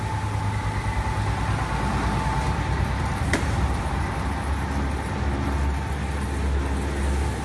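Thin-blade slitter scorer for corrugated cardboard running: a steady mechanical hum with a low rumble and a constant thin whine. One sharp click about three and a half seconds in.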